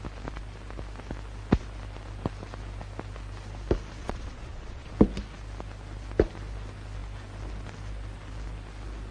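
Steady low hum and hiss of an old film soundtrack, with scattered clicks and pops, the loudest about one and a half, three and a half, five and six and a half seconds in.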